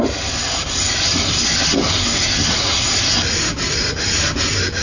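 Throttle tube being lapped on wet sandpaper laid on glass: a steady gritty rubbing, with a light knock just after it starts, settling into back-and-forth strokes of about three or four a second in the second half. The rubbing grinds down the galled face that kept the throttle from turning smoothly.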